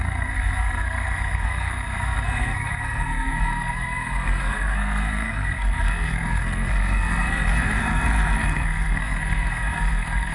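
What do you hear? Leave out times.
Motorcycle engine running under load, heard from on board, with wind and road noise.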